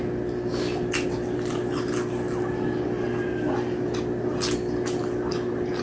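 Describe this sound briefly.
Close-miked chewing and mouth sounds of a person eating rice and soft braised pork: scattered wet clicks and smacks over a steady low hum.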